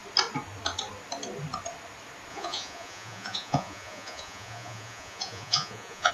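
Computer mouse button clicking faintly several times at irregular intervals, each click placing a point of a curve.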